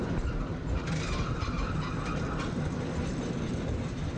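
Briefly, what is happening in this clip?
San Francisco cable car rolling downhill, heard from aboard: a steady, loud rumble.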